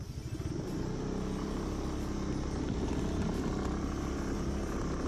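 Aprilia SR 150 scooter's single-cylinder engine running, getting louder about a second in and then holding steady.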